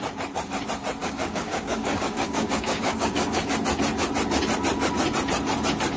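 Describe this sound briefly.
Electric-motor-driven chaff cutter running, its flywheel blades chopping green fodder in a rapid, even rhythm of cuts over a steady hum.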